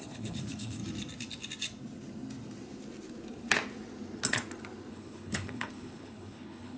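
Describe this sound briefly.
Scratching and rubbing of a small die-cast metal toy truck being handled and worked with a thin pin, with scattered sharp metal clicks.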